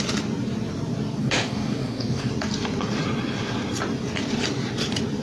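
Pokémon trading cards being handled and flipped through one by one: a few short, soft card clicks and snaps over a low steady room hum, the loudest nearly one and a half seconds in.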